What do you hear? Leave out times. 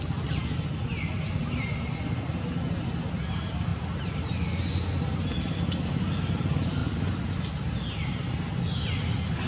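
Steady low rumble of wind on the microphone, with short high-pitched calls that fall in pitch several times over it.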